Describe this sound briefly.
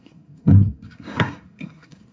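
A metal spoon stirring coffee in a ceramic mug, with a stretch of scraping and clinking, among many small clicks and knocks and a few heavier knocks.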